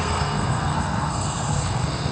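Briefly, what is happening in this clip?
Outdoor ambience: a steady high insect drone over a low rumble.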